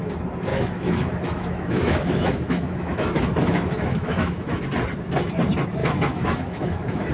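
Tatra T3SU tram running along the track, heard from on board: wheels clattering on the rails with many irregular clicks and rattles over a steady low hum.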